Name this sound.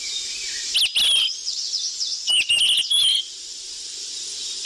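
flycatcher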